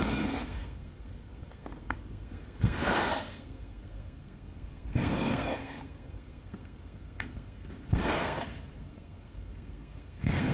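A cross-stitch needle taps through the fabric, and each tap is followed by about half a second of hissing as the cotton thread is drawn through. There are five stitches, roughly one every two and a half seconds, with a couple of fainter ticks between.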